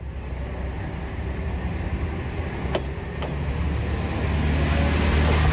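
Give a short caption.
Diesel railcar moving alongside the platform: a steady low engine drone and rolling noise that grow louder.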